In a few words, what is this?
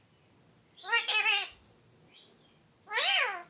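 parakeet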